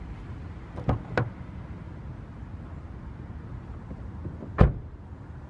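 Car front door opened, its handle and latch clicking twice about half a second in, then swung shut with a loud thud about four and a half seconds in.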